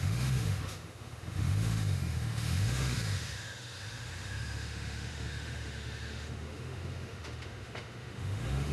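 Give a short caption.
The 6.2-litre LS3 V8 of a 2012 Camaro SS idles steadily through a Borla S-Type cat-back exhaust.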